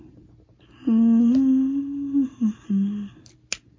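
A woman humming with her mouth closed: one long held note starting about a second in, then two short notes. A single sharp click near the end.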